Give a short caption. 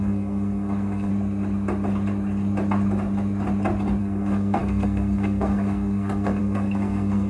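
Midea front-loading washing machine's drum motor running with a steady hum while the wet blanket tumbles, making many small knocks inside the drum.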